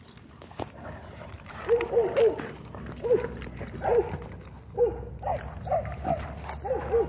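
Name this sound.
dog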